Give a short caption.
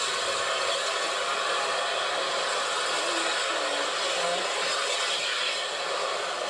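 Narrow-gauge steam locomotive standing with steam hissing loudly and steadily.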